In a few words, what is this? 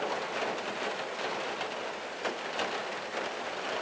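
rain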